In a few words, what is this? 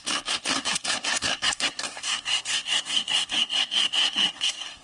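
hand saw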